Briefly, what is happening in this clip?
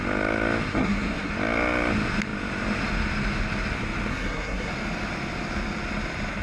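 Off-road motorcycle engine being ridden hard.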